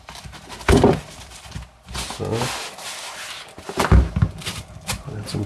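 Nylon fabric rubbing and rustling as folding knives are slid by their steel pocket clips onto the edge of a padded knife roll, with two sharp knocks, about half a second in and about three and a half seconds in.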